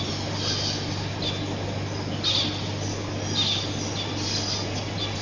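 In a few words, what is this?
zebra finch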